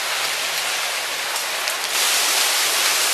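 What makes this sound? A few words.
forest ambience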